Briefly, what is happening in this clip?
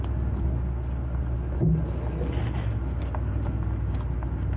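Blue tegu eating feeder roaches from a glass jar: scattered sharp clicks and ticks of the feeding.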